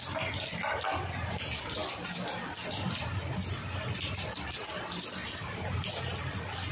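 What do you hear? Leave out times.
Knife cutting up a grilled spent hen on a board, making scattered sharp taps and clicks throughout.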